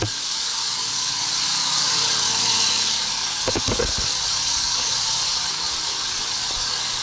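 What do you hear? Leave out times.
Metal tool and a cast-iron manhole cover clinking.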